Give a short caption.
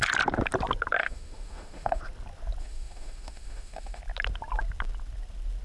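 Pond water splashing and gurgling as a largemouth bass is lowered by hand into the shallows for release, heard muffled and rumbling with the microphone under the surface.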